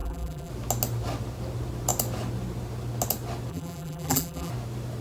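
Computer mouse clicking: about six short, sharp clicks roughly a second apart, the first two close together.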